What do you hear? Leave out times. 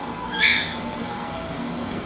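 A bird calling.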